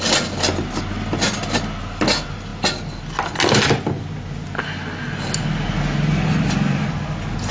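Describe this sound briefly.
Scattered metallic clicks and clinks of pliers and small parts as wires are fitted into a ceramic terminal socket on an electric iron's heating element.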